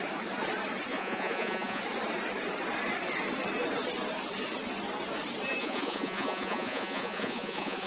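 Steady machine noise from a PCB chain conveyor and the soldering-line machinery around it, with a thin, steady high whine over it.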